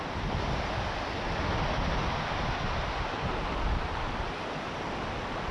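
Small snowmelt stream rushing steadily over rocks, with wind buffeting the microphone in a low, uneven rumble.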